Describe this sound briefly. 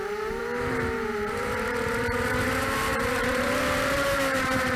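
Brushless motors and propellers of a 250-size FPV racing quadcopter whining, heard from its onboard camera, with several tones wavering up and down as the throttle changes.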